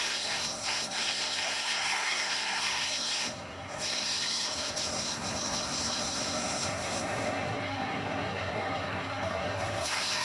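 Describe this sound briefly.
Metal lathe turning a small valve, the cutting tool taking a long cut with a loud harsh hiss over the steady hum of the lathe motor.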